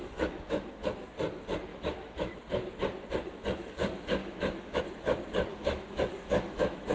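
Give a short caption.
USA S160 2-8-0 steam locomotive working a train.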